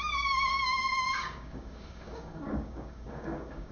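A rubber balloon's stretched neck squealing as air escapes through it: one high, steady, slightly wavering squeal lasting a little over a second near the start.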